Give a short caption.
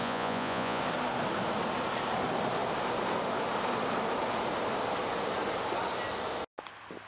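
Loud, steady noise of an underground U-Bahn station, with a Berlin U-Bahn train standing at the platform.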